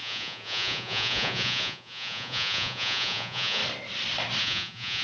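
Squares of cardboard under bare feet scraping across a hardwood floor as the feet slide out and in, a faint rhythmic swish about two to three times a second.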